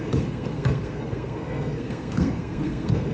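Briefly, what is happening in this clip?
Four short thumps at uneven intervals over a steady background murmur.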